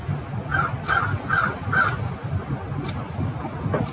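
A crow cawing four times in quick succession, the caws about half a second apart. A faint regular tick about once a second sounds underneath.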